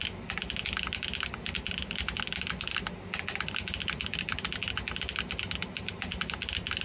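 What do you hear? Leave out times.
Fast, continuous typing on a GEONWORKS F1-8X V2 custom mechanical keyboard: factory-lubed Diamond Avalon switches in an aluminium plate on O-ring strip mounts with no dampening, under GMK Apollo keycaps. Dense key clacks run on with a few brief pauses.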